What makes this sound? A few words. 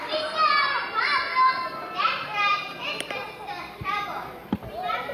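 children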